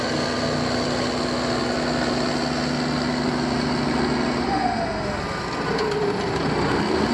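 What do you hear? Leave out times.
Single-drum soil compactor roller running, a steady diesel engine drone over a constant rumble while it packs down dirt.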